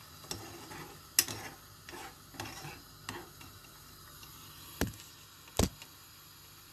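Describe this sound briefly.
A metal spoon stirring a thick stew in a saucepan, scraping and clinking against the pan.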